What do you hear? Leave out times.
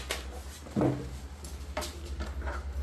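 Light knocks and clicks of hardware and fixtures being handled.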